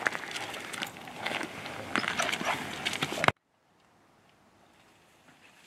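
Scuffing and rustling with scattered clicks as a handler and leashed dog move on a gravel path. It cuts off suddenly about three seconds in, leaving only a faint hiss.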